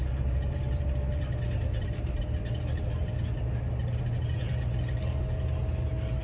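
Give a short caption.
Bus cabin at highway speed.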